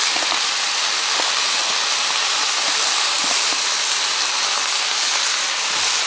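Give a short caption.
Diced beef, pork and red pepper frying in hot rapeseed oil in a wok as chopped spring onions are tipped in. There is a steady sizzle with scattered small pops.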